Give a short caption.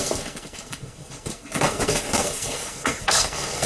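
A cardboard box being opened by hand: flaps and tape rustling and scraping.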